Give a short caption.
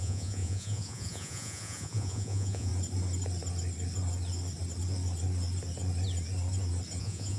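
Insects shrilling steadily at a high pitch over a low steady hum.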